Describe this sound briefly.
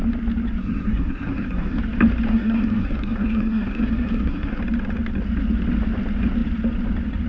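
Water rushing along the hull of a Hanse 355 sailing yacht heeled under sail.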